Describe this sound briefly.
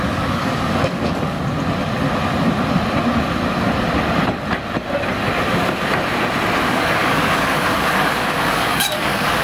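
Diesel engine of a small narrow-gauge diesel locomotive running steadily.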